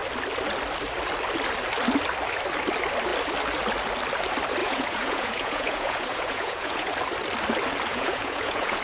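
Water flowing in a stream, a steady rushing and trickling.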